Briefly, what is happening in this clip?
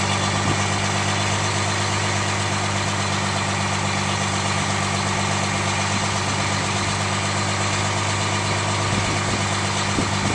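Crown school bus engine idling steadily, a low even hum with no change in speed.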